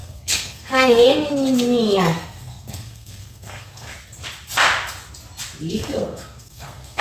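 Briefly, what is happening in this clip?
Footfalls and sharp slaps on a concrete floor from a person in flip-flops and a dog moving over the course.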